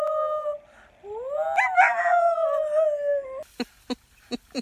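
Small dog howling: one long, steady howl that ends about half a second in, then a second that rises and slowly falls. Near the end, a quick series of short sharp clicks.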